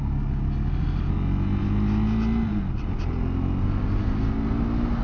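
KTM 390 Adventure's single-cylinder engine heard from onboard, pulling under acceleration: its pitch climbs, drops at a gear change about halfway through, then climbs and drops again near the end, over steady wind rush.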